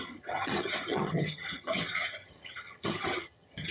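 Light clinks and knocks of small objects being handled close to the microphone, a little over half a second in, then on and off, with a sharper one near the end.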